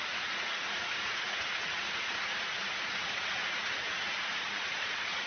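H0 model trains running on the layout: a steady, even rolling noise of wheels on track and small electric motors, with a faint low hum underneath.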